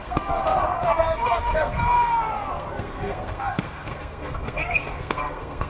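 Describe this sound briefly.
Distant voices calling and shouting across a youth baseball field.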